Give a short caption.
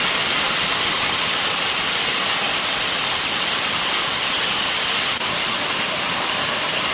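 Large horizontal band sawmill running with its blade spinning free ahead of the cut: a steady hissing whir.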